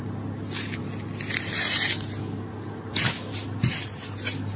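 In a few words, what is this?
motor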